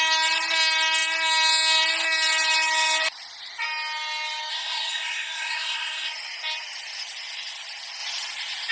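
Train horn sounding in long, steady blasts. The first cuts off about three seconds in, a fainter blast follows, and a loud one starts again near the end.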